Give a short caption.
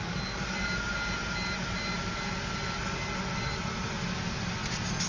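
Car engine idling steadily just after being started, with a faint, evenly repeated high beep over it.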